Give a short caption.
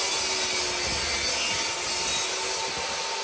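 Table saw cutting a trial rabbet in a piece of trim wood fed through with a push stick.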